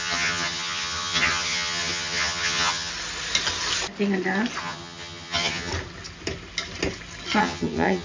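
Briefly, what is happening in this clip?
Chicken pieces sizzling in hot oil in a wide metal curry pan, stirred and turned with a wooden spatula that scrapes against the pan.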